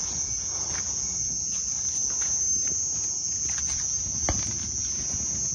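Crickets chirping in a steady, high-pitched night chorus, with a few faint crackles from a small wood fire and one sharper snap about four seconds in.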